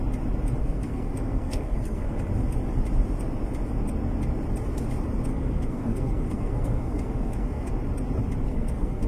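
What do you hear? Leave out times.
Car cabin noise while driving: a steady low rumble of engine and tyres on the road, with a few brief low swells.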